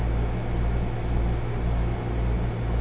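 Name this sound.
hum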